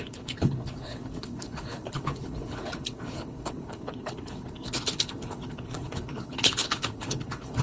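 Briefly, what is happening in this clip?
Close-up eating sounds sped up to double speed: chewing of rice and chicken and a bare hand squishing and mixing rice with curry on a plate. A dense run of small clicks and smacks, with a few louder ones scattered through.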